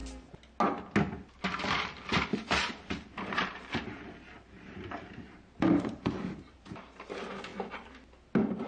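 Jars and boxes being set down and shifted on a kitchen cabinet shelf and plastic turntable: a string of light knocks and thunks, the sharpest about five and a half seconds in.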